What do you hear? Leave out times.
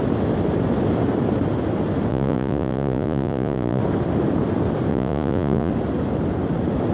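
Steady road noise of a car driving on a dirt and gravel road, heard from inside the cabin: tyre rumble and engine running as one even, low rumble.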